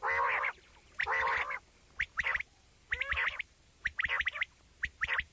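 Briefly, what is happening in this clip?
Quail calling over and over with its nasal 'wong wong' call.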